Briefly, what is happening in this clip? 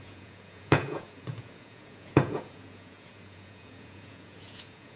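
Scattered knocks and taps of a plastic measuring spoon against a metal muffin tin while coconut macaroon mixture is spooned into paper liners.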